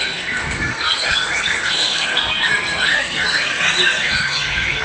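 Several white-rumped shamas (murai batu) singing at once, a dense, unbroken overlap of quick whistled phrases and chirps.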